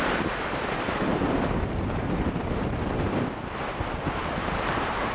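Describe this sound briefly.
Motorcycle on the move: wind rushing over the microphone mixed with engine and road noise.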